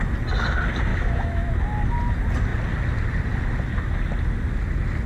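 Steady wind rumble on the microphone mixed with water rushing along the hull of a sailboat under sail.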